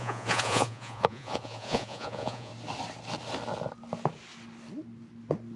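Dry straw rustling and crackling right against the camera microphone: a dense run of sharp crackles and scrapes that thins out after about four seconds.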